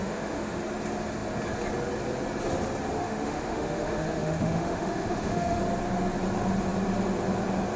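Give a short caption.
Inside a trolleybus on the move.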